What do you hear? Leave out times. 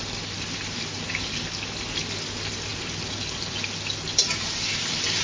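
Prawns frying in hot mustard oil in a large aluminium kadai: a steady sizzle, loudest just after they go in and slowly dying down. A spatula stirs them.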